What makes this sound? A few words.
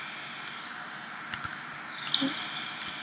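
computer mouse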